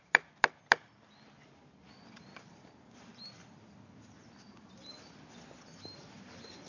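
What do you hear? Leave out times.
Sharp wood-on-wood knocks as the wedge is tapped home into a carved wooden pot hook against a log.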